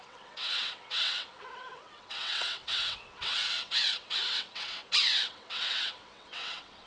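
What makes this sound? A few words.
bird nestlings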